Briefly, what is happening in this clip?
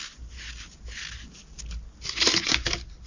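Kitchen sounds of bowls and utensils being handled.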